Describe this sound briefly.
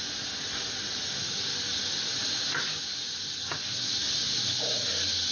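Steady hiss of cooking oil heating in a pan on the stove, growing louder, with a few sharp taps of a knife on a chopping board.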